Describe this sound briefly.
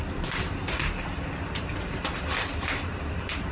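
Paper wrapper of a trading-card case topper being peeled and torn open by hand.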